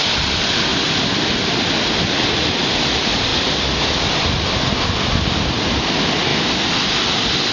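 Heavy high-tide surf breaking and washing up a sandy beach in a steady rush, with wind rumbling on the microphone.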